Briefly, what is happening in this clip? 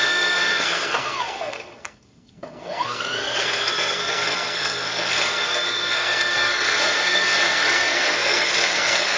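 Singer Heavy Duty sewing machine's electric motor running at speed while winding a bobbin.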